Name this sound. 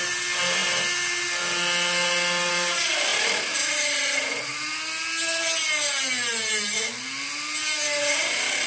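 rotary tool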